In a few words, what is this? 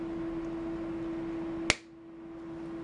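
wire cutters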